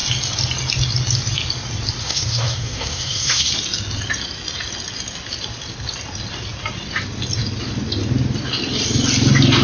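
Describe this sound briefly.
Batter-coated breadfruit sticks deep-frying in hot oil: a steady sizzle full of small pops and crackles.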